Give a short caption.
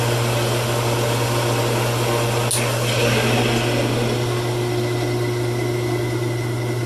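Wood lathe motor starting up and running steadily, spinning a chuck holding an acrylic pen blank, with a steady hum throughout.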